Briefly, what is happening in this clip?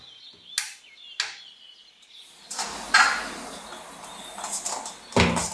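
Kitchen utensils knocking and clattering.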